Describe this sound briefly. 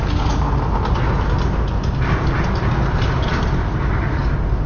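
Steady low rumble of passing vehicle traffic, with scattered faint clicks.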